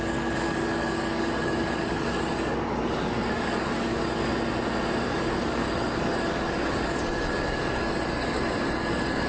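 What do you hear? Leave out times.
Terex Telelect Commander 6000 digger derrick working its hydraulics with the truck's engine running under power take-off: a steady mechanical drone with whining tones that change pitch a few times as the boom is swung round.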